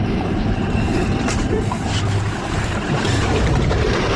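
Suzuki 300 four-stroke V6 outboard idling with a steady low hum, with water sloshing at the stern and wind on the microphone.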